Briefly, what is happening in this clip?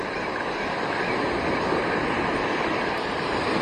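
Gulf surf breaking and washing up the beach in a steady rush that swells and eases, with wind on the microphone.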